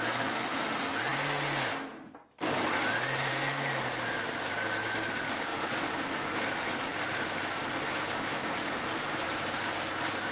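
Geepas countertop jug blender running in two pulses, blending a wet mix of boiled onions, yogurt, garlic, ginger and spices into a paste. The motor whine winds down about one and a half seconds in, starts again almost at once, runs steadily and winds down near the end.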